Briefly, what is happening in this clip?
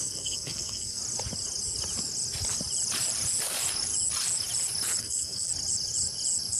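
A steady chorus of night insects chirping in a high, rapidly pulsing drone.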